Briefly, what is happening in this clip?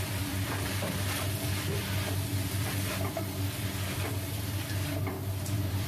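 Udon noodles, chicken, cabbage and carrot sizzling in a wok while being tossed and stirred with a spatula and chopsticks, with scattered scrapes and taps of the utensils against the pan. A steady low hum runs underneath.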